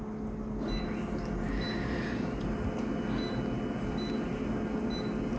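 Konica Minolta bizhub C227 copier's touch panel giving about five short, faint high-pitched beeps, roughly a second apart, as its on-screen keys are pressed, over a low steady hum.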